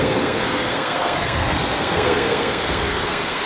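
BMX bike tyres rolling and rumbling over the park's ramps, with a couple of low thumps and a short high squeak about a second in. A shouted 'woo' trails off at the very start.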